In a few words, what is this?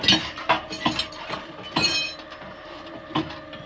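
power hammer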